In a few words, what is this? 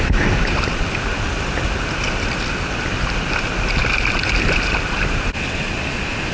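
fish splashing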